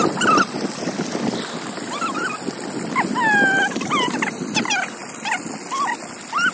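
A dog whining: a string of short, high whimpers that rise and fall in pitch, spread over several seconds, over a faint steady hiss.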